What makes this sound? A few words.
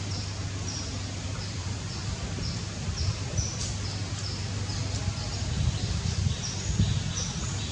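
bird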